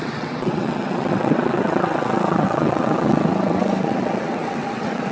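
Helicopter flying overhead: a steady rotor and engine noise.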